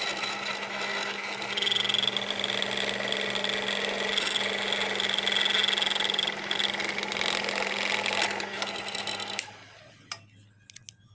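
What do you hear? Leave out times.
Drill press running with its bit boring through a plastic lid, a steady motor hum under a high cutting whine.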